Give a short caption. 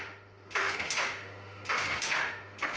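Brush tufting machine running, its head driving tufts of bristles into a drilled wooden brush block.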